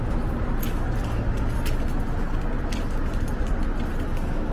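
Steady city street traffic noise, a low rumble throughout, with a few faint sharp clicks now and then.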